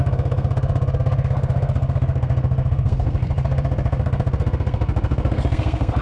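Quad bike engine running at a steady, low speed, with a fast, even pulse throughout.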